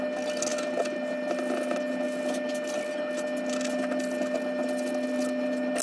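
Charcoal pencil scratching over drawing paper in faint irregular strokes, under a steady electrical hum. A single sharp click about six seconds in.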